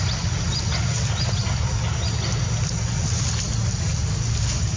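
Outdoor ambience: a steady low rumble with faint, short high-pitched chirps and a few sharp clicks scattered through it.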